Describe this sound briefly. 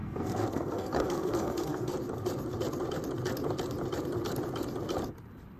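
Sewing machine stitching a seam across two pinned cotton bias strips, running steadily with a fast even clatter of stitches.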